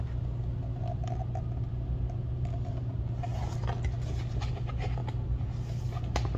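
Pages of a paperback picture book being handled and flipped: soft paper rustles and flicks, busiest in the last second or so, over a steady low hum.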